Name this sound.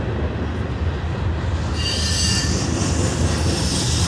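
freight train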